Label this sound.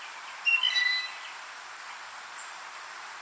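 blue jay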